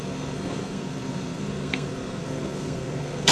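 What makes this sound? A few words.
metal pans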